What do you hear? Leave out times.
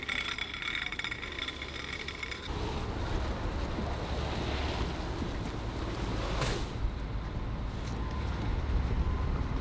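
A fire engine's diesel engine runs steadily at idle with a thin, steady high whine.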